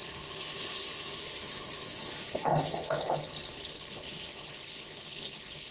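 Butter and olive oil sizzling in the stainless steel inner pot of an Instant Pot as the butter melts and foams: a steady crackling hiss. Three brief louder sounds come close together about halfway through.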